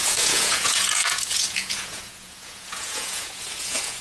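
Plastic packing wrap crinkling and rustling as it is pulled off a part, loudest in the first second and a half, then fading to faint rustles.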